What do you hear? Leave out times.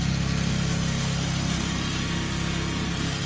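MTD snowblower's Tecumseh engine running steadily under load while clearing heavy wet snow.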